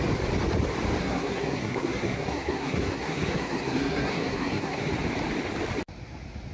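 Steady rush of seaside wind on the microphone and surf, dropping suddenly to a quieter rush about five and a half seconds in.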